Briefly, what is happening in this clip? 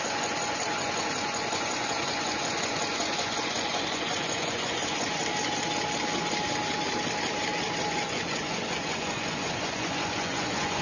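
FHZ-420 automatic can body welding, coating and curing line running: dense, rapid, steady mechanical clatter.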